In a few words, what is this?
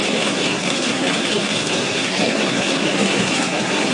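model train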